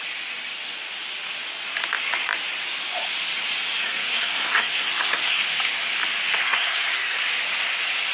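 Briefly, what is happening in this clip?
Small metal shifter-kit parts, an aluminium spacer among them, clinking and clicking as they are handled and fitted into the gear-shifter housing by hand: scattered taps.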